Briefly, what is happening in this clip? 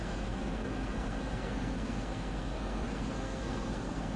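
Diesel-electric locomotives hauling a loaded coal train, their engines running with a steady deep hum as the train comes closer.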